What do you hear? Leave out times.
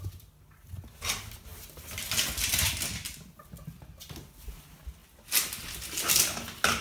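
Two ferrets play-fighting on a tiled floor: scuffling and claws scrabbling on the tiles in irregular bursts, with thumps and clucking chatter, the ferrets' dooking.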